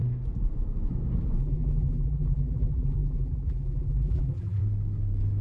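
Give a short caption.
Audi RS3 R's MTM-tuned 2.5-litre turbocharged five-cylinder engine pulling hard: its pitch climbs several times under acceleration and drops suddenly at the gear changes.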